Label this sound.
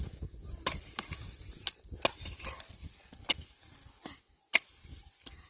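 sheep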